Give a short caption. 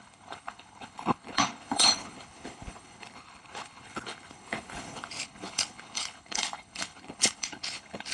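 Hand-twisted spice mill grinding over a salad bowl.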